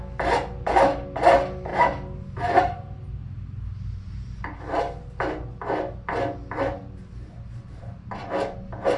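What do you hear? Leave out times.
Hand tool scraping along a wooden axe handle clamped in a jaw horse, stripping its factory lacquer. A few single scrapes come first.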